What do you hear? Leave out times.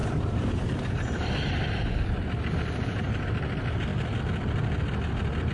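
Outboard boat motors idling, a steady low rumble.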